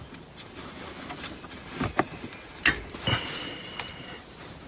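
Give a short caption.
Open-ended wrench working an alternator bolt in an engine bay: scattered light metallic clicks and clinks of the tool against the bolt and brackets.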